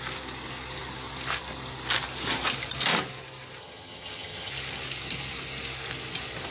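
Chicken pieces sizzling in an aluminium pot over a wood fire: a steady frying hiss with small scattered pops, and one sharp knock a little past two and a half seconds in.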